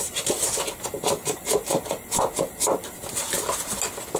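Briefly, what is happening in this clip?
Ink blending brush dabbing ink onto the edges of a paper card: quick runs of light taps with brief pauses between them.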